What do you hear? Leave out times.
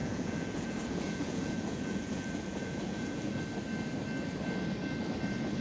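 BNSF freight train's cars rolling past on the rails: a steady rumble of steel wheels with a thin, steady high tone over it.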